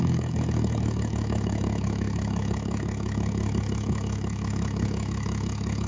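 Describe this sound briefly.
Spitfire Mk XIV's Rolls-Royce Griffon V12 aero engine running on the ground, first at a steady idle.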